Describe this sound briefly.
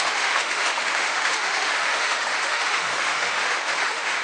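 A large crowd clapping together, dense steady applause.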